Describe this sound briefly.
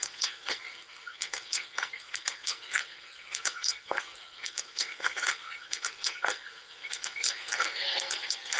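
Flush cutters snipping through the wire leads of 5 mm LEDs.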